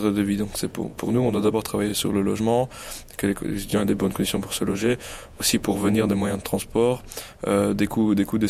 Centre, Ottignies-Louvain-la-Neuve, Belgique - Social elections
Julien Barreau is the main representative of a social list called Geronimo. This list defends students rights nearby the rector.